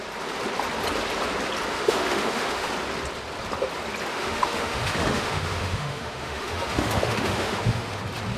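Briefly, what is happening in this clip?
Water rushing and splashing through the openings and channels of a concrete hatchery fish ladder.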